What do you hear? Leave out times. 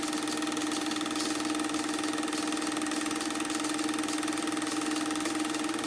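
Film projector running: a steady whirring motor hum with a fine, even mechanical rattle, unchanging throughout.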